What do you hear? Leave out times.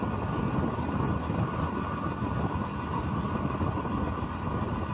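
Vehicle engine running steadily under way, a dense low rumble that holds an even level throughout.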